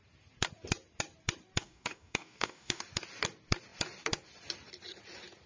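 A wrench working the nut on a tractor's brake actuating lever: a quick, even run of about a dozen sharp clicks, roughly three to four a second, that stops about four and a half seconds in.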